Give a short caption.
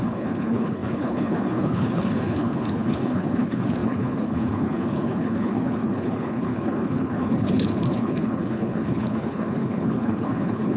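Steady low noise of a motor vehicle or road traffic, with a few brief clicks or rattles.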